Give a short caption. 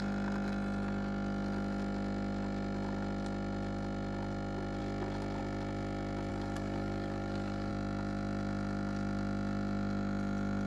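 Capsule coffee machine's vibratory pump humming steadily while it brews a lungo, with coffee running into the cup.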